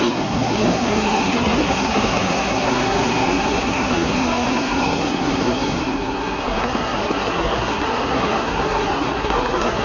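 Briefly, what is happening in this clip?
Off-road camper truck driving on a gravel road, its engine running steadily over tyre noise.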